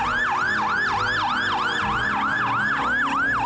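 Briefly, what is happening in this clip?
Fire truck siren.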